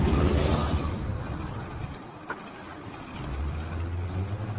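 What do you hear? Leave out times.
Road traffic heard from a moving bicycle.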